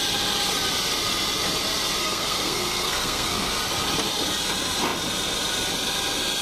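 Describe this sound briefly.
Tractor-driven firewood processor running steadily as it cuts and splits logs, the tractor engine and machine making one continuous loud noise, with a few knocks as split pieces drop out.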